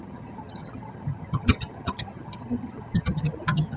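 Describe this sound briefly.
Computer keyboard keys clicking as a search query is typed, in short irregular runs of keystrokes over a faint low hum.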